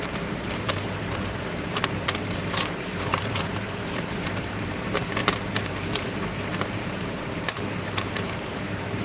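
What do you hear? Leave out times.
Small pieces of copper-foiled sea glass clicking and clinking against each other and the work tray as gloved hands push and sort them with a wooden stick: irregular sharp ticks, some in quick clusters, over a steady low hum.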